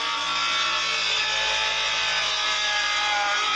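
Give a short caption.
Jigsaw cutting through a wooden board.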